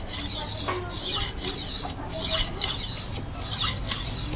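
A Vanadis 8 steel golok blade stroked back and forth on a natural Bogor whetstone of about 1000–1500 grit. It makes a gritty, hissing scrape about twice a second.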